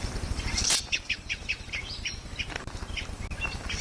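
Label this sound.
songbird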